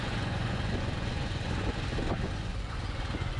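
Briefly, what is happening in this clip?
Bajaj Avenger 160 Street motorcycle's single-cylinder engine running at a steady pace on the move, a low steady hum under a rush of road noise.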